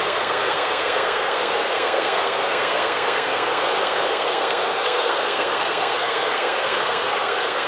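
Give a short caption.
Shallow river running over stones and rocks in riffles: a steady, even rush of water.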